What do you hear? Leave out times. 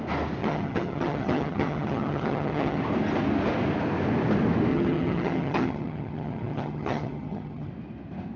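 High Speed Train (InterCity 125) departing: the wheels of the passing coaches click over rail joints in a quickening rhythm.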